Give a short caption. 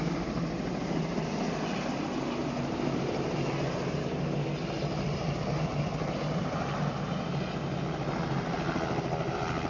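Small two-bladed helicopter running on the ground, its engine and rotor giving a steady, loud drone.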